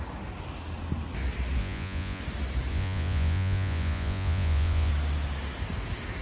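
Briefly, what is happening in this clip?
Road traffic passing by.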